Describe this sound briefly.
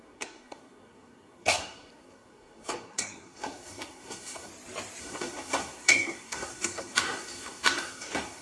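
A steel spatula scraping and clinking against a black kadai as grated carrot and coconut are stirred, with a short metallic ring on many strokes.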